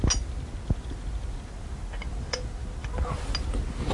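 A few faint, scattered clicks and light knocks of glassware being handled and set down, spaced roughly a second apart, with a couple of sharper clicks near the end.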